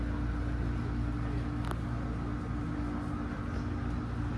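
Passenger coach of the steam-hauled SL Gunma Yokokawa running along the line, heard from inside: a steady low rumble from the wheels on the rails with a constant hum over it, and a single click about two seconds in.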